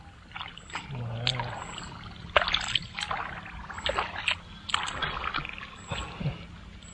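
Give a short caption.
Hands splashing and sloshing in shallow water: a run of short, irregular splashes and drips.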